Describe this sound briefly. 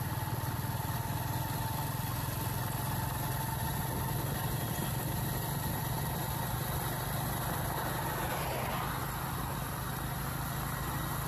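Hero Honda CD100's 97cc single-cylinder four-stroke engine running at a steady, low pace as the motorcycle is ridden.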